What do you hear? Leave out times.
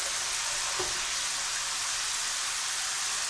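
Potato chips sizzling as they deep-fry in hot oil.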